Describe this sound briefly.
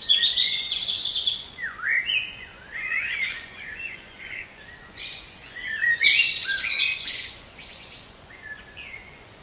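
Several birds chirping and calling in clusters of quick, high, sweeping notes.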